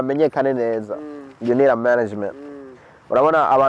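A man speaking close to the microphone, in phrases broken by short pauses; the words are not English, or the recogniser could not make them out.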